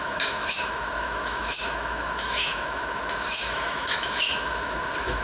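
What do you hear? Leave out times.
Kitchen knife being drawn along a honing steel.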